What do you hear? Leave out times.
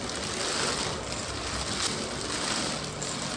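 Metal ladle scraping and clinking against a stainless steel bowl as dry flour and chili powder are stirred.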